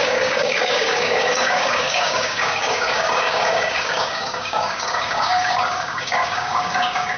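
Lemonade pouring from a stainless steel saucepan through a mesh sieve into a plastic jug, a continuous splashing stream that grows quieter. The pitch of the filling rises a little as the jug fills.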